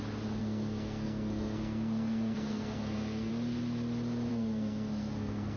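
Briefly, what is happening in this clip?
Sea-Doo FishPro Sport 170 personal watercraft's Rotax three-cylinder engine running at a steady speed over wind and water rush.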